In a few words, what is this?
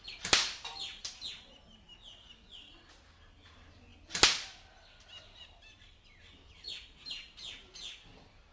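airsoft gun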